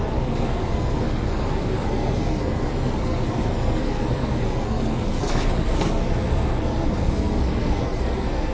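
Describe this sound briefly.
Semi truck's diesel engine and tyre-and-road noise heard inside the cab while cruising on the highway, a steady drone.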